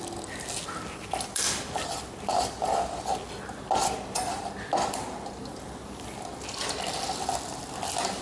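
Grated bottle gourd squeezed in the hand, its juice dripping and trickling into a steel plate, with a few sharp clinks about a second and a half, three and a half and four and a half seconds in.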